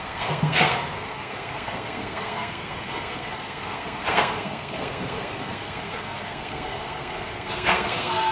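Steady hum of factory machinery and ventilation on a panel assembly floor, with a couple of short clatters and a burst of hissing about seven and a half seconds in.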